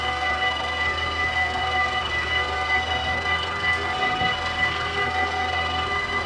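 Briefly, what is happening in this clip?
Dutch level-crossing warning bells ringing without a break as the crossing closes and the barrier booms come down.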